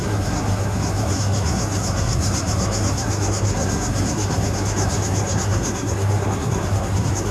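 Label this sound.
colouring on paper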